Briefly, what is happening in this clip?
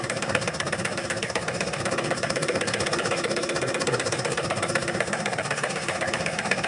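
Yanmar TF65H-di single-cylinder diesel engine running steadily with an even, rapid firing beat.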